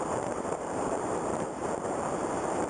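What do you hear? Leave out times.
Onboard in-flight sound of an FPV Raptor electric foam plane: wind rushing over the camera microphone together with the whine of its electric motor and propeller.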